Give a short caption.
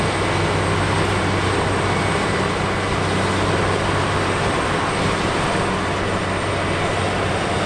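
Claas Lexion 750 Terra Trac combine harvester running under load while harvesting grain: a steady, loud engine drone with a dense mechanical rush over it and thin constant whines high above.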